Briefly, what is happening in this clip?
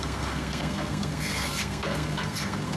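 Rotary milking parlour machinery running with a steady low hum.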